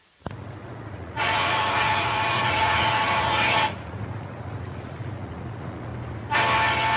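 Riverboat horn sounding one long blast of about two and a half seconds, then a second blast starting near the end, over the steady low rumble of the boat's engines.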